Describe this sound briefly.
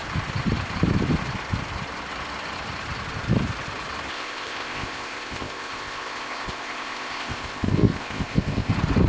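Railway level crossing warning signal ringing steadily while the red lights flash, with low rumbles coming and going beneath it.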